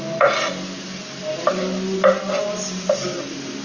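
Chef's knife knocking on a wooden cutting board as cherry tomatoes are halved: four sharp knocks with a short ring, the loudest about half a second in and another a little past two seconds.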